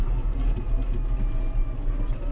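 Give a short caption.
Massey Ferguson 5440 tractor's diesel engine running steadily under way, heard from inside the cab: a heavy, even rumble with a faint whine that drifts slowly down in pitch.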